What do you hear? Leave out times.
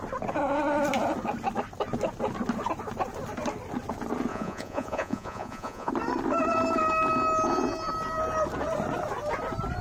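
A flock of domestic chickens in a pen.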